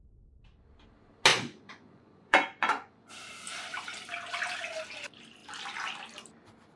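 A few sharp clicks or knocks, then water poured from a glass jug into a saucepan on a gas stove, splashing in a steady stream for about three seconds with a brief break partway through.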